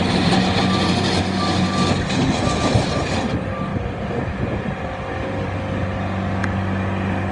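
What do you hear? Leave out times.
Bobcat S185 skid steer loader's four-cylinder diesel engine running as the machine drives and turns on gravel, its note shifting with the throttle.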